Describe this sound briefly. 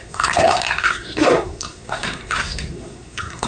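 A spoon pressing and scraping wet blended pineapple and ginger pulp in a plastic bowl to squeeze the juice out: faint wet squelches and short scrapes at irregular intervals.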